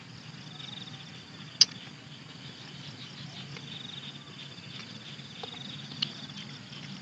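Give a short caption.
Insects chirping in a repeating high pulsed pattern, with a few short sharp clicks.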